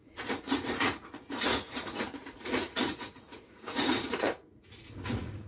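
Irregular bursts of clattering and rubbing from kitchen dishes and utensils being handled. The bursts stop near the end.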